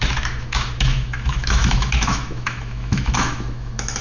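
Typing on a computer keyboard: an irregular run of keystroke clicks, several a second.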